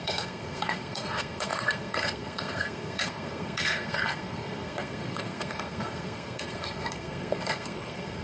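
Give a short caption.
Kitchenware handling while cake batter is poured from a ceramic bowl into a nonstick frying pan.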